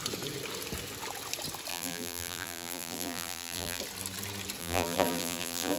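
Water trickling and running over a wet cave floor, with a sharper knock about four and a half seconds in.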